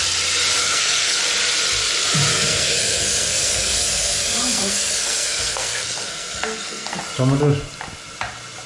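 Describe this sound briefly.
Food sizzling in hot oil in an aluminium pressure cooker, stirred with a spoon.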